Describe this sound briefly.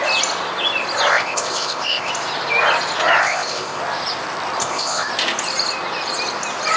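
Many birds chirping with short, scattered calls, over a steady outdoor hiss. A few sharp clinks come from food being set on the wire grate of a charcoal grill.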